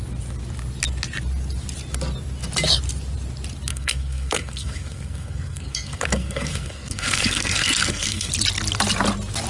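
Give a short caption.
Water splashing, dripping and trickling in an enamel bowl as small fish and crabs, and later leafy greens, are washed by hand, with scattered light clicks.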